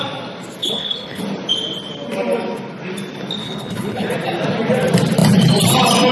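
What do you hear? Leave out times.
Basketball game sounds echoing in a large gym: a basketball bouncing on the hardwood floor, short high sneaker squeaks, and indistinct shouts from the players.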